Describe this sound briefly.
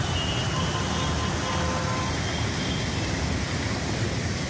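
Small fountain jets splashing into a shallow pool, a steady hiss of falling water.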